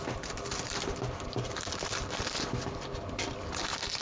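Thin plastic packaging crinkling and rustling in the hands, with scattered light clicks; the crinkling grows louder in the last second.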